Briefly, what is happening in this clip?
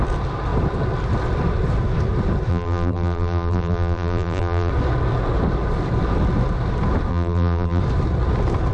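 Steady wind rush buffeting the microphone of a camera riding on a moving bicycle, with a low rumble and a steady hum underneath.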